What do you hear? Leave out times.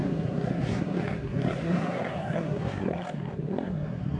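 Race ATV engines revving hard as quads climb a muddy, rutted trail one after another, the engine note rising and falling as riders work the throttle.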